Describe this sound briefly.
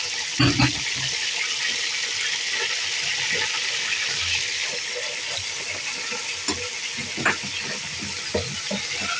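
Mutton pieces sizzling in hot oil in a pressure cooker.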